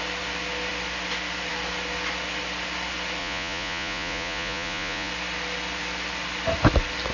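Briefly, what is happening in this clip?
Steady electrical hum and fan-like hiss with several faint steady tones, broken only by a couple of faint clicks.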